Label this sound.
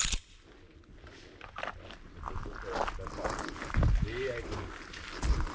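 gunshot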